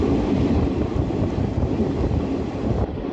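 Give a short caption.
Passenger train coaches running at speed, heard from an open doorway: a steady rumble and rattle of wheels on rail, with a few sharper clacks.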